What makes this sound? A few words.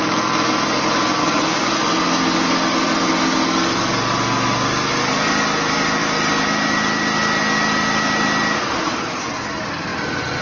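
lawn mower engine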